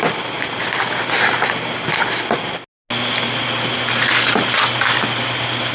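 Pages of a ring-binder planner being turned and handled: scattered light taps and soft paper rustles over a steady hiss and low hum. The sound cuts out briefly about three seconds in.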